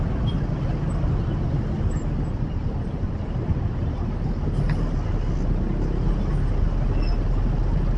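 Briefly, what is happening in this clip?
Steady din of heavy city traffic around a scooter crawling in a jam: motorcycle and bus engines running at low speed, a continuous low rumble.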